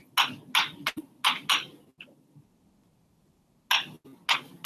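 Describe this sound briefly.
Marker pen writing on a writing board.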